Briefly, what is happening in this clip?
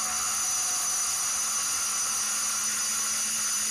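Pencil grinder running at high speed, its burr cutting metal inside the transfer port of a chainsaw cylinder: a steady high whine with grinding.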